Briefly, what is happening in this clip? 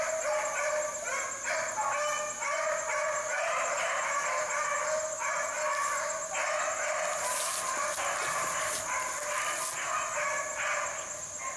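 A pack of beagles baying on a running rabbit, several voices overlapping in quick, uneven barks.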